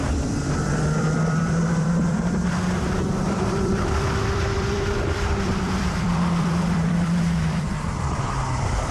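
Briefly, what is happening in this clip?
Racing kart engine heard from the kart itself, running hard.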